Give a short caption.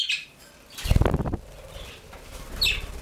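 Budgerigars chirping and chattering in many quick, short calls, with bursts of wing flapping now and then.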